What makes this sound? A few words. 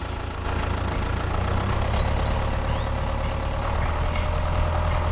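tractor engine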